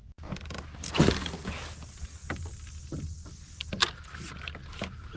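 Scattered clicks and knocks of fishing gear being handled on a kayak, over a steady hiss.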